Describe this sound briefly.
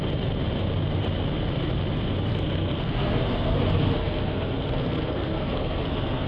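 Single-engine propeller aircraft's engine and propeller droning steadily with a strong low hum, heard from inside the cockpit.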